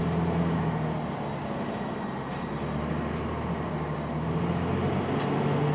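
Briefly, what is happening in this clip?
A 2002 Blue Bird CS transit bus's Cummins ISC diesel and Allison automatic transmission under way, the engine note swelling and easing off several times.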